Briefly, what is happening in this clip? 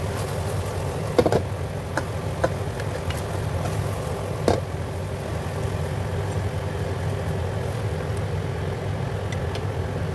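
Steady low hum with a few short clicks and scrapes of a spatula against a nonstick wok as the stir-fry is scooped out.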